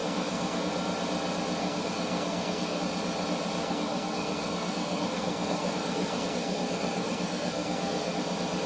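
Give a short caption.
Air compressor running steadily: a loud, unbroken motor drone with a steady whine over it.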